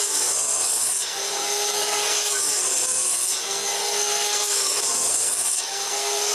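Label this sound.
miter saw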